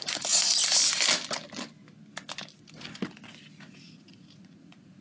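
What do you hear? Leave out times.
Pokémon card booster packs being torn open.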